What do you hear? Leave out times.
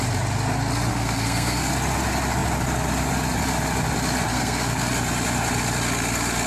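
Crawler bulldozer's diesel engine running as it works, its pitch stepping up and down a few times as the load changes.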